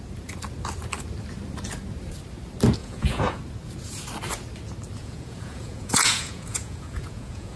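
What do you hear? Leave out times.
Glossy slime being stretched and handled, giving sharp sticky pops and crackles.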